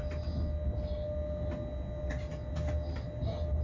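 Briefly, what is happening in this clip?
Locomotive running along the track, heard from its cab: a steady low rumble with a constant whine, and scattered clicks and knocks from the wheels on the rails.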